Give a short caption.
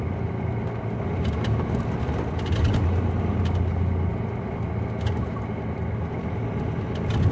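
A 2007 MCI D4500CL coach's Caterpillar C13 diesel heard from inside the cabin.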